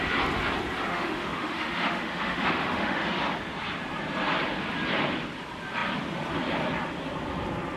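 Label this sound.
jet airliner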